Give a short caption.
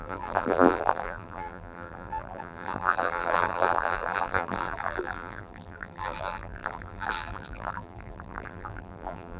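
Lake water sloshing and splashing in repeated swishes as the detector coil and scoop are swept and worked through shallow, muddy water.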